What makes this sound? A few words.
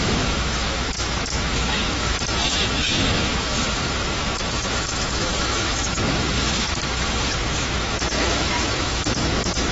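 computer mouse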